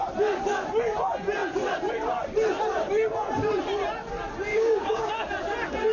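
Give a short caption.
A crowd of protesters shouting, many voices yelling over one another, loud and unbroken throughout.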